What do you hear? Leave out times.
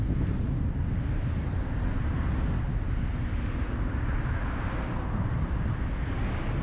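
Car driving on a road: a steady low rumble of tyres and road noise with some wind. Several brief rushes of sound go by.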